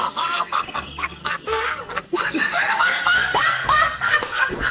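Hearty laughter: a quick run of high-pitched ha-ha sounds that grows louder about three seconds in.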